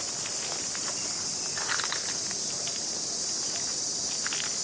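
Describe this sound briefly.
Steady high-pitched drone of insects, with scattered light crackles and rustles of footsteps on dry leaves and dirt.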